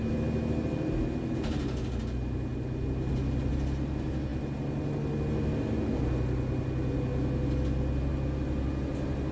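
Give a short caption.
Inside a 2003 Mercedes-Benz Citaro G articulated city bus under way: its OM 906 hLA six-cylinder diesel runs steadily, its pitch rising and falling several times with a faint steady high whine over it.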